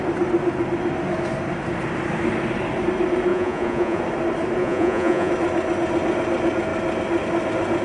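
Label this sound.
machining center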